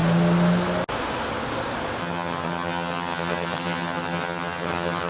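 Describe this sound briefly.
Steady rumble of idling fire engines and road traffic.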